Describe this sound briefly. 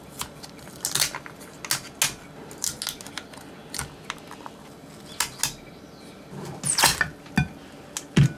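Adhesive tape being peeled off a stainless steel bowl in a run of short, irregular crackling rips and clicks.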